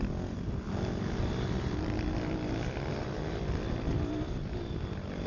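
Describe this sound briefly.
Minibike engine at race pace, close to the helmet-mounted camera, its revs rising and falling through gear changes and corners.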